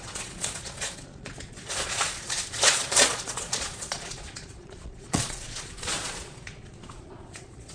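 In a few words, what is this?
card pack wrapper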